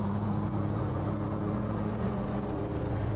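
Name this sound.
lawn mower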